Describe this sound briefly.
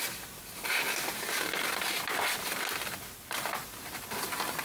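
Hand rustling and rubbing over a glossy paper magazine poster.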